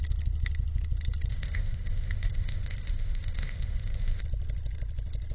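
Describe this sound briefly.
A block of ice in a water-filled pressure chamber crackling as the pressure rises.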